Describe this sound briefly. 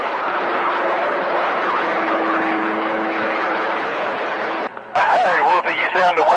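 CB radio receiver static between transmissions.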